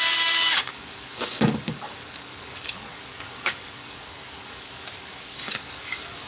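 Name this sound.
cordless screwdriver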